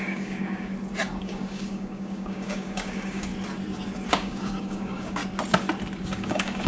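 Cardboard motherboard box being unpacked by gloved hands: paper inserts rustling and the box lid and inner tray giving a few light clicks and knocks, the sharpest near the end, over a steady low hum.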